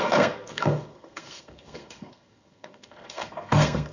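Short clacks and knocks of plastic cutting plates and an embossing folder being handled as they come out of a hand-cranked die-cutting and embossing machine. Three clacks come in the first second, then a quiet gap, then two more knocks near the end.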